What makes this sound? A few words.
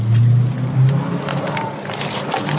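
heat gun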